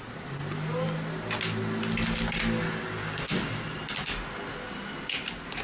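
Computer keyboard and mouse clicking: scattered single clicks and short runs of keystrokes, as a radius value is typed in and points are picked.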